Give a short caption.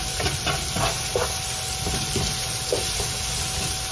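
Onion and garlic frying in oil in a frying pan, a steady sizzle, while a wooden spatula stirs them, tapping against the pan about a dozen times at irregular intervals.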